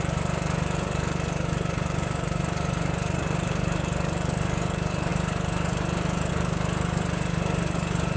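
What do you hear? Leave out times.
Small boat engine running steadily as it drives a narrow river boat along, heard from on board.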